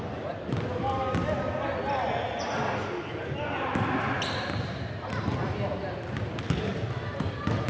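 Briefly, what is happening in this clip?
Basketball bouncing on a hardwood gym floor at irregular moments, with indistinct voices talking throughout in a large gymnasium.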